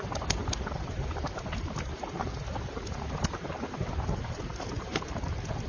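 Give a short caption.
Whole chicken cooking in bubbling liquid in a wok over a wood fire: a steady bubbling with many irregular sharp pops and crackles.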